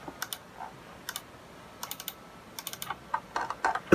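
Typing on the keyboard of an early-2006 15-inch MacBook Pro: short key clicks in small clusters, a few spread out at first and a quicker run toward the end.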